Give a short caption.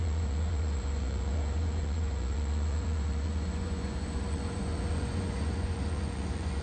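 LIRR DM30AC diesel-electric locomotive pulling a train out of a station.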